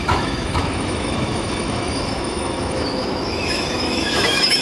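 Electric commuter train pulling into a station platform: a steady rumble of wheels on rail, with a couple of knocks early and high-pitched squealing growing stronger near the end.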